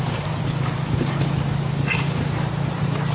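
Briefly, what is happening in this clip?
Hoofbeats of a show-jumping horse cantering on sand arena footing between fences, heard as scattered soft knocks and clicks over a steady low hum.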